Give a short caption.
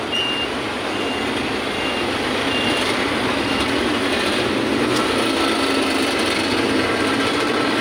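Street traffic at a busy junction.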